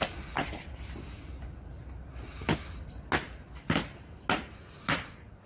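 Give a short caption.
Ceremonial guards' boots stamping on stone paving as they march.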